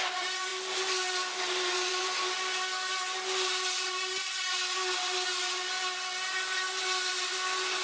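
A high-pressure washer spraying water from a lance onto plastic feeder pans. A steady hiss of the jet runs over the steady whine of the pump motor.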